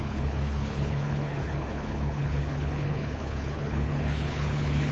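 Passenger fast boat's engines droning steadily, heard from inside the cabin, with a broad rush of water against the hull.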